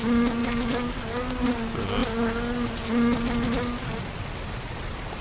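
Housefly buzzing close by, a steady droning hum that wavers a little in pitch and stops about four seconds in.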